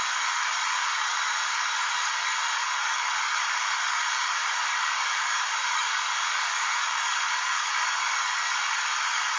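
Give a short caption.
Loud, steady hiss that does not change over the whole stretch, with almost no low end.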